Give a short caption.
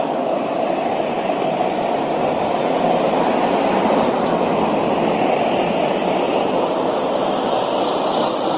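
Road traffic on a busy street: a steady rumble of car engines and tyres from queued and passing vehicles.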